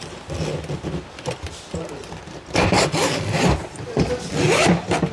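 The zipper of a hard-shell suitcase being pulled open around its edge in several strokes, the loudest starting about three seconds in.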